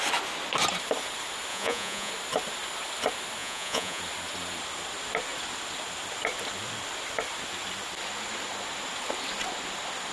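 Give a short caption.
Light clinks and knocks of camp cooking gear being handled.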